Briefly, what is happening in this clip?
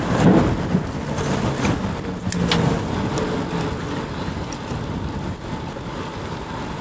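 Road traffic: a motor vehicle passes close by.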